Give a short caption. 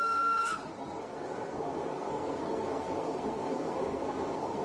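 Metre-gauge electric train running steadily, heard from the driver's cab, with a steady whine over the rolling noise.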